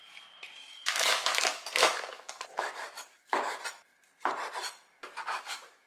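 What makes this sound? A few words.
kitchen knife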